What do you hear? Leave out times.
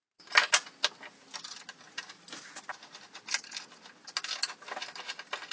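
Steel and cast-iron parts of a small vise being handled and fitted together on a wooden bench.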